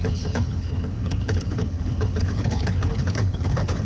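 Open-sided ride-on train running over a bumpy track: a steady low engine drone with frequent short rattles and knocks from the car as it jolts along.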